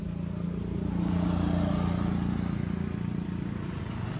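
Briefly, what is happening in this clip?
A motor vehicle passing on the road.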